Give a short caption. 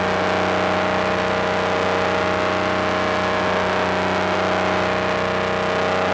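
Paramotor engine and propeller running steadily in flight.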